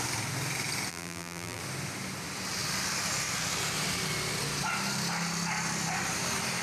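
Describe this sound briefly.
A dog barking.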